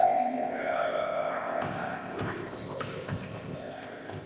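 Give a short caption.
Basketball game in an echoing gym: a basketball dribbled on a hardwood court, sneakers squeaking in short high chirps, and players calling out to each other.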